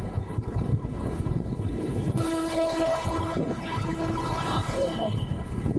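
A vehicle horn held for about three seconds on one steady note, starting a little over two seconds in. Under it runs the low rumble of wind and engine from a moving motor scooter.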